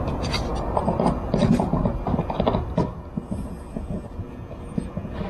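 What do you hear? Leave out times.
Hands handling an instrument panel and its small hardware.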